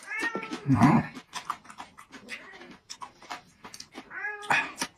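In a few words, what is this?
cat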